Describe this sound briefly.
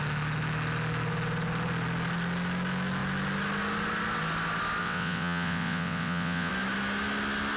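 Motorcycle engine heard from on board while riding.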